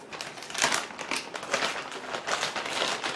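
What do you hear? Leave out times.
A plastic bag of shredded cheese crinkling and rustling as it is handled and opened, in two stretches of dense, irregular crackling.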